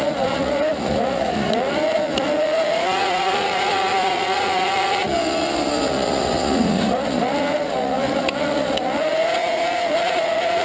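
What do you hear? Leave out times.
Dwarf race car's motorcycle engine at full throttle on a dirt oval, heard from on board.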